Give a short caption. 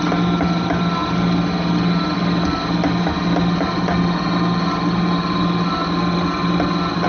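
Haussler dough mixer running as it kneads dough in its steel bowl: a steady motor hum with light, irregular clicks and knocks.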